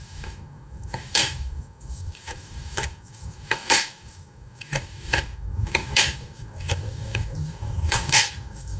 Sound effects > Objects / House appliances
TOOLGrdn-Samsung Galaxy Smartphone, CU Pruners, Cut, No Branch, Crab Claws Nicholas Judy TDC
Pruners cut, no branch. Also useful for crab claws or pinchers.
claws, crab, cut, foley, Phone-recording, pinchers, pruners